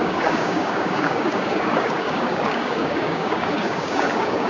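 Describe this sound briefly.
Harbour water lapping at the shore.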